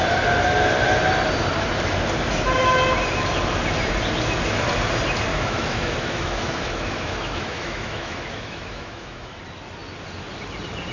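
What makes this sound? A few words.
rain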